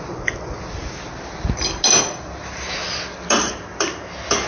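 A few sharp clinks of a metal fork against a steel serving tray and plate. The loudest comes about two seconds in, then three more follow about half a second apart near the end.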